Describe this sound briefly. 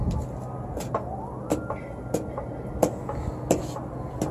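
Charcoal in a barbecue grill crackling and popping as air is blown into it, throwing sparks.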